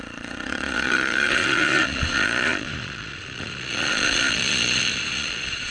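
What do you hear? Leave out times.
Dirt bike engine heard from on board, revving up and backing off in repeated surges as the bike is ridden round a motocross track.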